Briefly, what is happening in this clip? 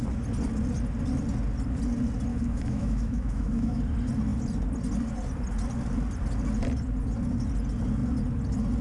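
Riding noise picked up by a camera mounted low on a moving bicycle: a steady low rumble of wind and road vibration, with a few faint knocks.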